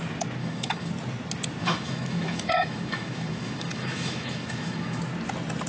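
Scattered computer mouse clicks and keyboard taps over a low steady room hum, with one short, loud, pitched sound about two and a half seconds in.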